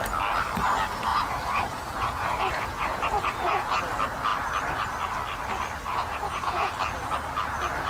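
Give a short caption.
A flock of greater flamingos calling: a continuous chatter of many short calls.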